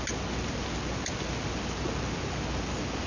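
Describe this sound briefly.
Computer keyboard keystrokes and mouse clicks: sparse, sharp taps in small groups as numbers are typed into a software dialog.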